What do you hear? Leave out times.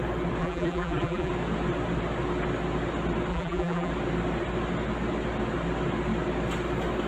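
Steady room noise: an even hiss with a faint low hum, unchanging throughout.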